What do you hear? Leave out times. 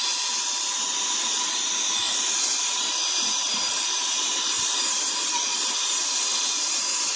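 Torch flame hissing steadily as it heats a brazed copper refrigerant line joint on a compressor to sweat it loose.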